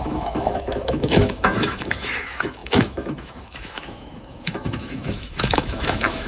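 Protective plastic film being peeled off a laser-cut stainless steel sheet: irregular crinkling and crackling with scattered sharp snaps, the loudest about one and a half seconds in.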